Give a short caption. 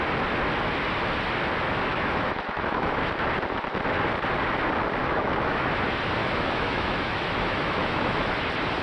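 Steady loud rush of wind and propeller noise on the onboard camera microphone of an RC model Maule airplane in flight, with a faint steady tone from the motor underneath.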